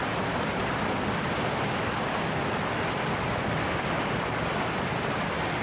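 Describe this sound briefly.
A steady, even rushing noise that does not change, with no distinct knocks, calls or other events standing out.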